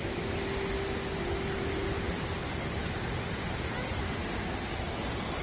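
Steady rush of a waterfall's falling water, an even hiss-like noise with no breaks.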